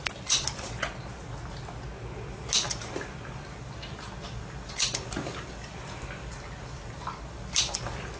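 Scissors snipping pieces off a sausage: a few sharp snips, the loudest about half a second in and then roughly every two and a half seconds, over a faint low hum.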